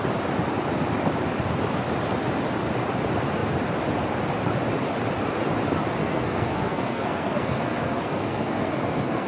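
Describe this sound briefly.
Muddy flash-flood water rushing down a riverbed: a steady, unbroken rush of turbulent water.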